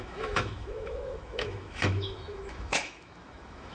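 About five sharp clicks and knocks of a road bike being got ready, the loudest about three seconds in, starting with a plastic water bottle pushed into its bottle cage.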